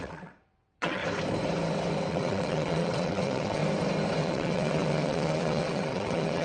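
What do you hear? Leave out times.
Kawasaki 550 stand-up jet ski's two-stroke engine running.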